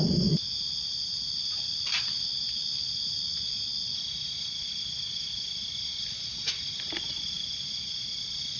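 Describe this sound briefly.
A chorus of night insects, a steady high-pitched trilling of several overlapping tones.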